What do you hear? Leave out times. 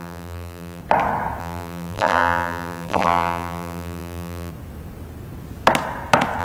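A series of sharp struck hits, each ringing out briefly.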